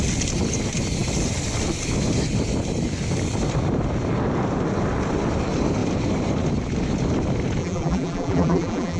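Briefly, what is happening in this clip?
Wind rushing over a GoPro's microphone and mountain bike tyres rolling over a dirt trail during a fast downhill ride, a steady loud rumble.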